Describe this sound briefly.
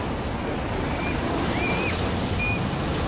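Steady outdoor rush of wind with low rumble on the microphone, and a bird giving short whistled chirps.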